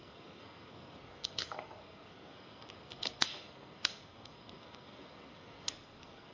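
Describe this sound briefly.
Lock picks and a tension wrench clicking and scraping against a Fichet 484 H wafer switch lock held in a vise: scattered short metallic clicks, some in quick clusters.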